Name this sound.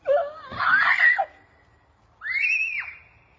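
person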